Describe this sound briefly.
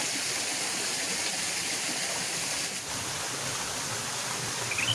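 Steady rush of water from a small waterfall and stream. Over it a bird calls in short runs of quick high chirps, several times.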